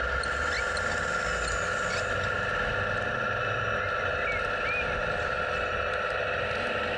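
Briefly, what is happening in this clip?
Hydraulic pump of a 1:15-scale RC Hitachi ZX135US excavator running with a steady whine while the model works its boom and tracks off a trailer.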